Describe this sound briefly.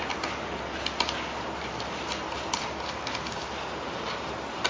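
Small screwdriver backing out the little screws that hold a laptop's LCD panel in its mounting brackets: faint, irregular small clicks and ticks.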